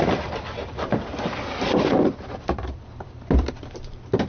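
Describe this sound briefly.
Handling noise of a laptop in a plastic bag and its cardboard box: plastic rustling with irregular knocks and bumps, a few of them sharp.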